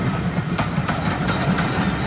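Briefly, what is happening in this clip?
A rake of passenger coaches behind the GWR Modified Hall steam locomotive Foremark Hall rolls past close by: a heavy rumble with many sharp wheel clicks over the rail joints, plus steam hiss.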